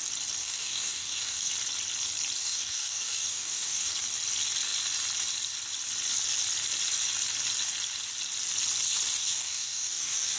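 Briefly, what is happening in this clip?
Spiced fish pieces shallow-frying in oil in a non-stick pan: a steady sizzle.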